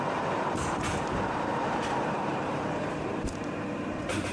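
Metal lathe running with its four-jaw chuck spinning: a steady machine noise with a faint whine, getting gradually quieter. Several sharp knocks and clatters break through it as someone trips on a camera tripod. A beep starts at the very end.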